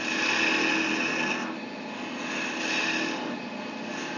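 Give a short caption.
A wood lathe running with a steady hum while a flat chisel cuts a spinning wooden handle blank, each pass a rasping hiss of shavings coming off.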